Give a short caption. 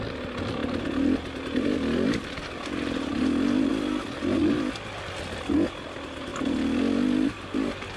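Dirt bike engine under constant throttle work.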